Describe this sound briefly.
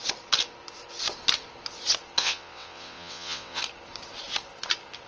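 Tarot cards being handled.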